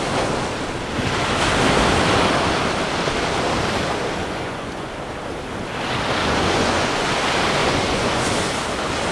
2004.06.08, killiney/seaside, 10.00 morning
Dublin, Ireland